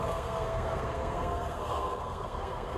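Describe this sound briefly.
Engines of parade boats running steadily, with wind rumbling on the microphone.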